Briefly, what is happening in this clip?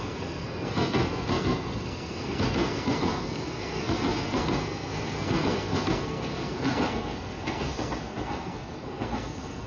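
JR East E235 series 1000 subseries electric train departing: the traction inverter and motors whine, with faint tones rising in pitch as it starts to accelerate over a steady high tone, while the wheels clack over rail joints in repeated pairs as the cars pass.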